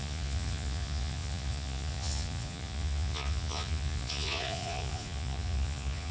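Potato strips deep-frying in hot oil in a wok, a steady sizzle with a low hum underneath, being fried until cooked through and browned. A metal spoon stirring them clicks against the pan a few times around the middle.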